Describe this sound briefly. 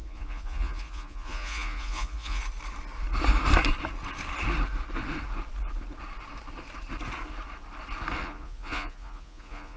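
Plastic tarp rustling and crinkling as it is pulled and folded by hand, with irregular scrapes and sharp handling knocks over a steady low rumble.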